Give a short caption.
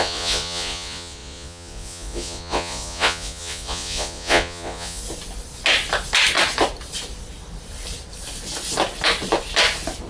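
Small clicks and rattles of the Sony DSC-QX10 lens unit and its plastic parts being handled during disassembly. They come irregularly.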